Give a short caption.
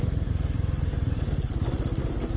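Motorcycle engine running steadily at low speed, its firing pulses even throughout.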